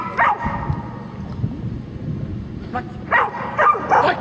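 A dog barking: one bark about half a second in, then three sharp barks in quick succession near the end.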